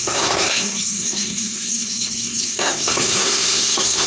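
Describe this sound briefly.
Sliced onions frying in hot groundnut oil.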